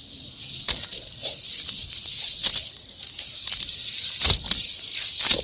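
Hands squeezing and kneading wet sand-and-cement mud in water: a continuous wet crackling and squelching, with several sharper squelches scattered through.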